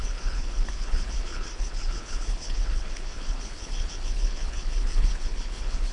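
Low rumble of wind and vibration on the camera microphone of a mountain bike rolling down a dirt trail, under a steady, pulsing high-pitched insect chorus.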